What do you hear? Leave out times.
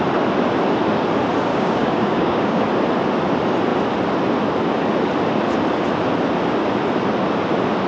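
Steady rushing noise of wind and water on a boat, with a few sharp knocks and splashes as a trout is landed in a landing net.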